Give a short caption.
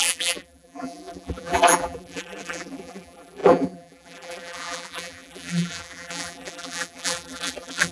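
Paper towel rubbing and wiping grease off a disc brake caliper clamped in a bench vice, in short irregular strokes.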